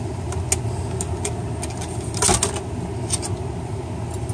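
Small clicks and taps from the Asus K53U's old LCD panel being handled and tilted out of the laptop lid, with one sharper clack about two and a half seconds in.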